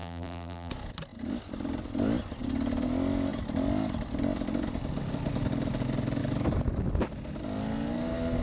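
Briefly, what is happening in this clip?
Enduro motorcycle engine revving up and down with the throttle as the bike rides over rough ground, with knocks and clatter from the bumps.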